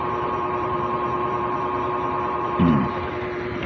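A steady background hum holding two fixed tones, with a short murmur from a man's voice about three seconds in.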